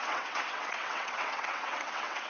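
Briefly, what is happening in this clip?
Audience applauding: a steady, sustained round of clapping from many hands.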